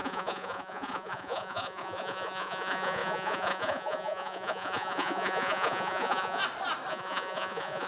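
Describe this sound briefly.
A studio audience laughing, a steady unbroken wash of crowd laughter.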